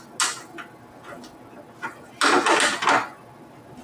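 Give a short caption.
Scattered light clicks and taps of hands handling a desktop computer's metal case and its screws.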